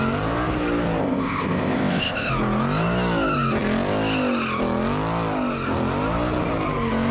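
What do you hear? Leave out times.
A car doing donuts.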